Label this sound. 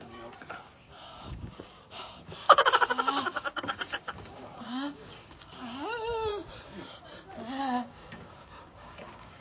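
human voice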